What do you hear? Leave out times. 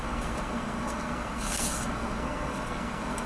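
Paper pages of a small paperback guidebook being flipped by hand.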